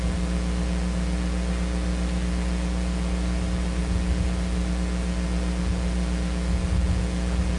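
Steady electrical mains hum with an even layer of hiss, the room tone of the audio feed during a silent pause.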